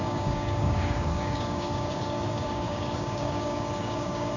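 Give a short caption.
Flood coolant spraying inside the enclosure of a Tormach 1100MX CNC mill during a rigid tapping cycle, over a steady machine whine of several held tones.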